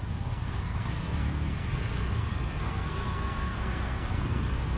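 Busy street ambience: a steady low rumble of passing road traffic.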